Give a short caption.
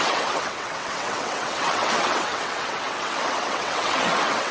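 Surf washing onto a beach.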